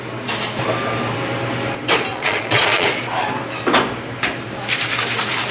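A bubble tea being made in a plastic shaker cup: a long bar spoon stirring and knocking in the cup, the lid being fitted, then quick rattling strokes near the end as the shaker is shaken. A steady hum runs underneath.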